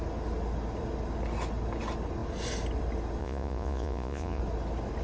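A person chewing a mouthful of food, with a few soft mouth clicks and smacks, over a steady low hum in a car cabin.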